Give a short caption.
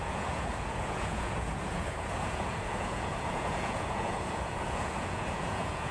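Freight train's open coal wagons rolling past close by, with a steady noise of steel wheels on rails.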